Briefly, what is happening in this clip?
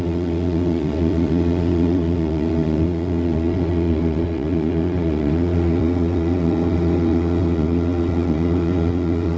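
Aircraft engines running at a steady pitch: a constant drone with several steady tones layered in it and no change in pitch or level.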